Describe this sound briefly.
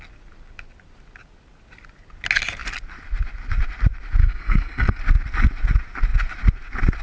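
Handling noise from a camera strapped to a dog moving through brush: jingling and rattling from the harness and mount.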